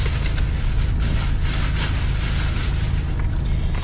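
Rustling and handling of clothes and packaging as items are rummaged through and a packet of tights is picked up, over a steady low rumble inside a car's cabin.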